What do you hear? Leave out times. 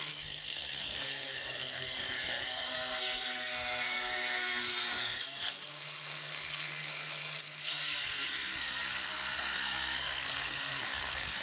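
Angle grinder cutting a notch out of a ceramic wall tile: the motor runs steadily with a hissing cut, dipping briefly a few times as the disc is moved through the tile.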